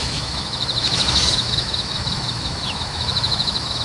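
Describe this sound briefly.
A hen clucking low and chicks giving short, scattered peeps, over a steady high trill of insects.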